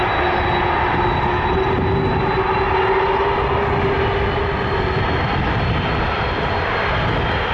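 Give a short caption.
Aircraft engines running loud and steady, with a steady high whine over a lower steady tone.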